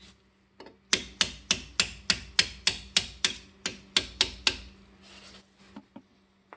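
A mallet striking the end of a drill bit used as a punch, driving a pad retaining pin out of a six-piston Brembo front brake caliper. It is a quick run of about fourteen sharp taps, about four a second, then two single taps near the end.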